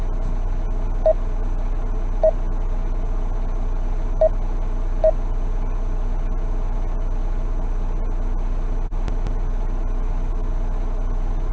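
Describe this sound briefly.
Semi truck's diesel engine idling steadily, picked up in the cab.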